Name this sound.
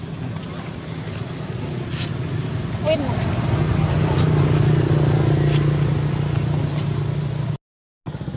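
engine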